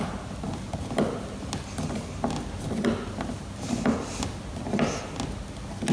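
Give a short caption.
Hand screwdriver driving a 17 mm wood screw through a metal coat hook into a pine block.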